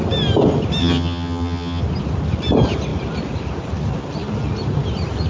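Birds calling over a low outdoor rumble: short calls that fall in pitch, the two loudest about half a second in and about two and a half seconds in, with fainter chirps between.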